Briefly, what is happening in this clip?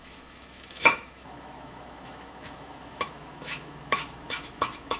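Kitchen knife cutting fresh ginger root on a wooden cutting board.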